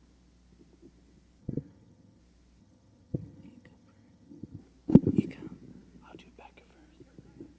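Mostly quiet large room with a few dull thumps, the loudest about five and a half seconds in, and faint low murmuring.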